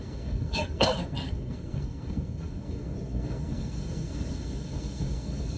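Steam-hauled heritage railway carriage running along the line, heard from inside as a steady low rumble. Three short, sharp sounds come close together about half a second in, and a faint high hiss comes in from about the middle on.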